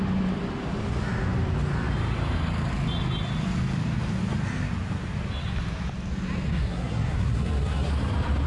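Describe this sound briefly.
City street traffic: a steady rumble of passing vehicles, with a few brief horn toots.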